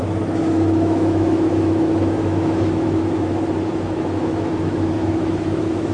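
Sightseeing boat's engine running at a steady cruising speed, heard on board: an even low hum with a steady higher drone above it.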